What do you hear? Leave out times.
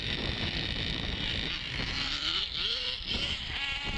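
Wind buffeting the microphone over the motors of radio-controlled off-road cars running on a dirt track, their pitch rising and falling as they accelerate and brake.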